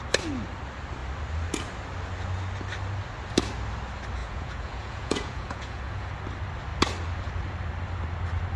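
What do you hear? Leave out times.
Tennis rally.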